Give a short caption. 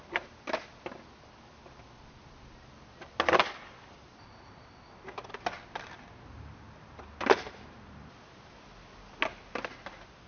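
Skateboard clacking on asphalt during freestyle flip tricks: about a dozen sharp knocks of the deck, tail and wheels hitting the ground, in irregular groups.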